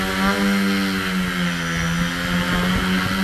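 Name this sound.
drone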